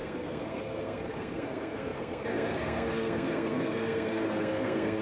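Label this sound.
outboard motor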